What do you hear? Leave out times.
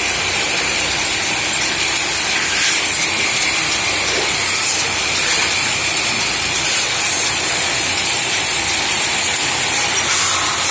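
Belt-driven metal-spinning lathes running, with a steady, loud hiss of a hand tool scraping against a spinning aluminum pot blank over the low drone of the machines.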